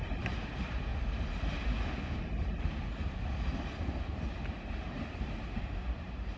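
Freight train of loaded LPG tank wagons running along the track: a steady, even rumble without distinct wheel beats.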